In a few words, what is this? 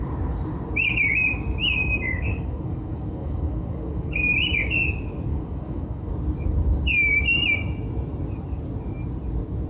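bird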